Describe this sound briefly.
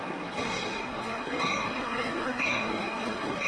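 Amtrak bilevel passenger train arriving with its cab car leading.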